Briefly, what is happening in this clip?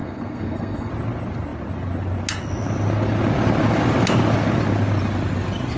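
Lakewood Country Aire 20-inch two-speed reversible window fan running, a steady motor hum under the rush of air from the blades.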